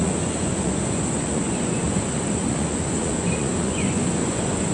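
Wind rumbling on the microphone over a steady high-pitched insect chorus, with a few faint bird chirps about three and a half seconds in.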